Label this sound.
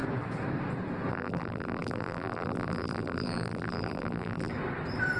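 background rumble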